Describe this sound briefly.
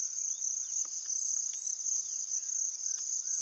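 Insects chirring steadily in grassland scrub, a continuous high-pitched chorus.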